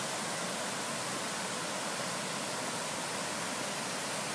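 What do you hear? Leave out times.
River water pouring steadily over a stepped weir: an even, unbroken rush of white water.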